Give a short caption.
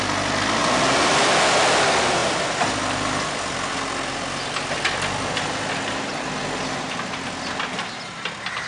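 JCB 3DX Super backhoe loader's four-cylinder diesel engine running and revving up and down under load as it pushes soil with its front bucket.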